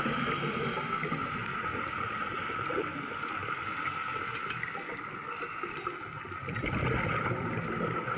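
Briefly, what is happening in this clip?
Underwater sound from a scuba diver's camera.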